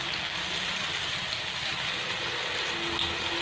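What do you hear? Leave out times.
Raw plantain slices sizzling in shallow oil on a nonstick tawa as they are laid in.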